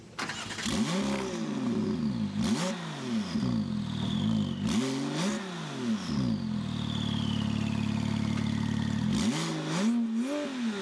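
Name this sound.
car engine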